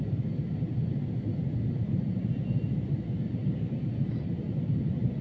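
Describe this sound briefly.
Steady drone of an airliner in flight, its engine and airflow noise heard inside the passenger cabin.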